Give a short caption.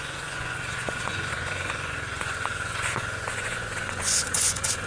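Plastic trigger spray bottle squirting water in short hissing sprays: a quick run of about five.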